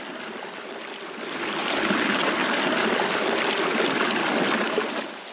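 A thin trickle of water running down a mossy rock face and splashing into a water bottle held under it. It is a steady rushing trickle that grows louder about one and a half seconds in and eases off near the end.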